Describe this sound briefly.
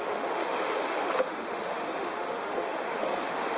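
Whitewater rapids rushing steadily, with a few faint knocks.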